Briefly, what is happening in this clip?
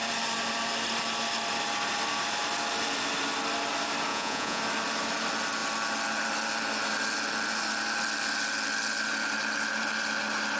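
John Deere 7850 self-propelled forage harvester with a Kemper header running under load as it chops downed sorghum, a loud steady machine drone with several held tones.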